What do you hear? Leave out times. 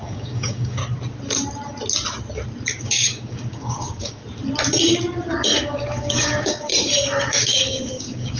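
Forks scraping and tapping on disposable paper plates as noodles are picked up and eaten, with scattered chewing sounds, over a low steady hum.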